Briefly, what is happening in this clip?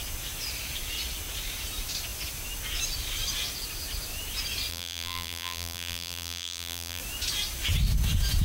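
Birds singing and calling, a mix of chirps, whistles and short trills.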